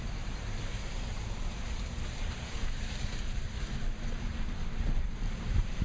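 Wind buffeting the microphone in an uneven low rumble over a steady rushing hiss.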